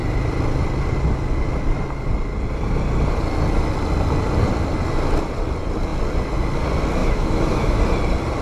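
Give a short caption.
Bajaj Pulsar 180 motorcycle's single-cylinder engine running under load on a rough off-road track, with a steady rushing noise over it. The engine note steps up and down several times.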